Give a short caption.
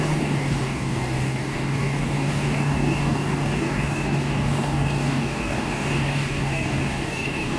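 JCB 3DX backhoe loader's diesel engine running steadily while the backhoe arm works.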